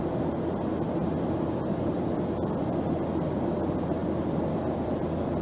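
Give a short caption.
Steady airplane noise: an even rushing drone with a low steady hum in it.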